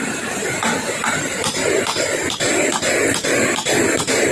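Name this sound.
wood chopping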